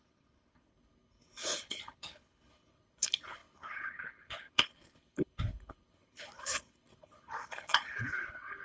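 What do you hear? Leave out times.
Close mouth sounds of a person eating cheese fries.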